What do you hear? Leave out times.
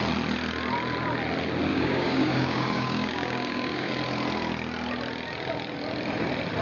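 Racing kart engines running around the circuit, their pitch repeatedly rising and falling as the karts accelerate and brake through the corners. Unclear voices run underneath.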